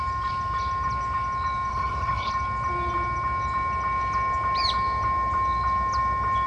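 Level-crossing warning signal ringing: a steady high tone with about three strikes a second. Under it is the low rumble of an approaching EMD GT22 diesel locomotive hauling a freight train, with a few bird chirps above.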